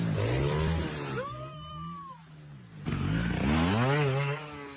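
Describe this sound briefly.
Trials motorcycle engine revved in a run of quick throttle blips, each a short rise and fall in pitch.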